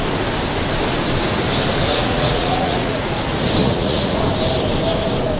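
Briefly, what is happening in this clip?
Strong desert wind blowing steadily, with a faint howling tone that rises and falls and a hiss of blowing sand.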